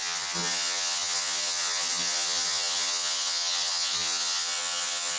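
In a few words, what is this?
frying pan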